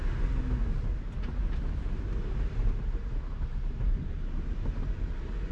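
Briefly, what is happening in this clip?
Jeep Wrangler JL Rubicon's engine running under load as it crawls up a steep slickrock climb, heard from inside the cab as a steady low rumble.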